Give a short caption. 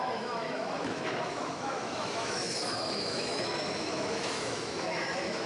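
A pack of radio-controlled oval-racing trucks with 21.5-turn brushless electric motors running laps on carpet.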